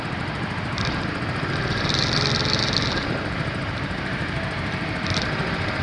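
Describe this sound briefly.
Motorcycle engines running steadily as a group of motorcycles rides in traffic, heard from a bike's onboard camera.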